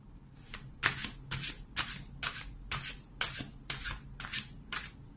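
A deck of angel oracle cards shuffled hand over hand. There are about fifteen quick, sharp strokes at three or four a second, stopping about four and a half seconds in.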